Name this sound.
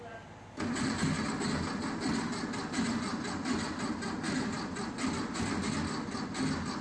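car engine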